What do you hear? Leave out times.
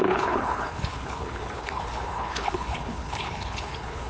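Hands and legs splashing in shallow muddy ditch water.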